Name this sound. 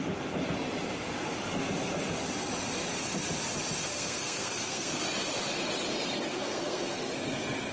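train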